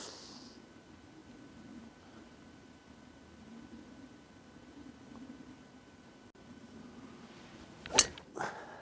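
Driver striking a golf ball off the tee: a single sharp crack near the end, with a brief ring after it.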